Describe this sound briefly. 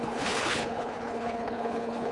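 Packing tape on a cardboard box being slit with a small utility blade and the box shifted about: a few short scraping swishes.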